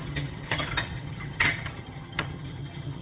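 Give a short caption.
Steel spoon clinking against a glass mixing bowl as chopped ingredients are spooned in.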